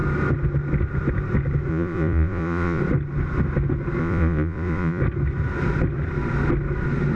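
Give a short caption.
Speedboat running at high speed. Its engine drones steadily under the rush of wind and water, with frequent short thumps as the hull meets the chop.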